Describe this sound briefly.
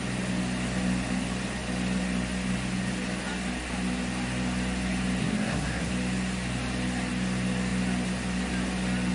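A steady, unchanging low hum over a background hiss, with no distinct events.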